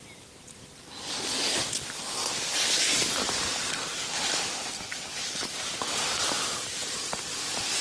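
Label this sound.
rustling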